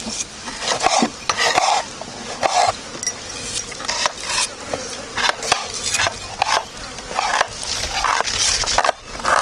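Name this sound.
rice pouring, knife chopping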